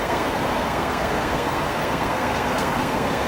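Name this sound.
bird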